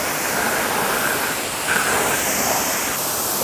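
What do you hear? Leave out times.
Pressure washer spraying a jet of water onto a car, a steady hiss. It changes abruptly several times as the shots cut.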